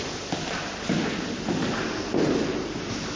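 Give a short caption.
Footsteps on a hard tiled floor.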